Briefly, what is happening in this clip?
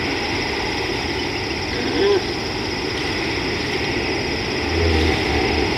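Steady rush of river water.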